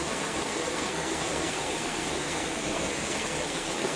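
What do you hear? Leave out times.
Mountain stream rushing over boulders: a steady, even rush of water.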